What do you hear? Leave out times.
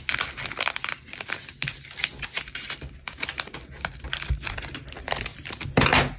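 Foil Pokémon booster-pack wrapper crinkling as it is cut open with scissors and the cards are pulled out: an irregular run of sharp crackles.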